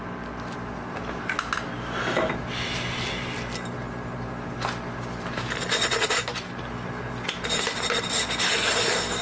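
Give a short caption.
Cloth rag rubbing and wiping a glass globe in quick scrubbing strokes, cleaning off dust and film before silicone goes on.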